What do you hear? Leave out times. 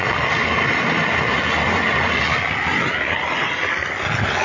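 Rainwater running into a terrace floor drain.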